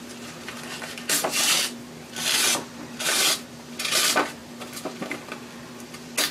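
Hemp thread being drawn through the punched stitching holes of a paper page and mesh tape as the page is handled: a handful of short raspy rubbing strokes, with a pause about four and a half to six seconds in.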